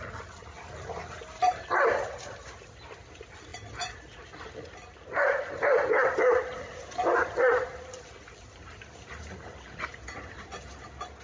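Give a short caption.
Dogs barking in quick volleys of several barks each, about five volleys spread out with pauses between, during rough play.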